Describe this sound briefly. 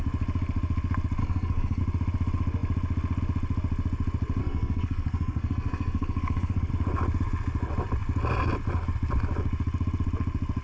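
Motorcycle engine running steadily as the bike is ridden, heard from on board.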